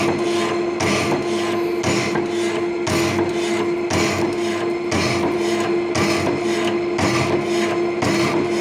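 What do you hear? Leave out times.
Sachman Syncron 225 keyway slotting machine running: its ram strokes the cutting tool up and down through the bore of the workpiece.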